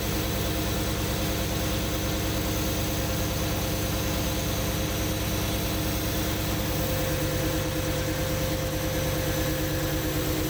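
1995 GMC Suburban's 5.7-litre TBI small-block V8 idling steadily with a valve cover off and the rocker arms exposed. The last rocker arm has just been tightened until its clacking stopped and is being given its final three-quarter turn of preload.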